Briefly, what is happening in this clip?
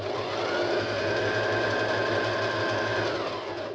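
Portable electric sewing machine stitching fabric.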